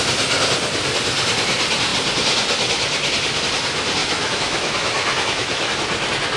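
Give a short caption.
Norfolk & Western Class J No. 611 steam locomotive blowing its chime whistle: a short blast.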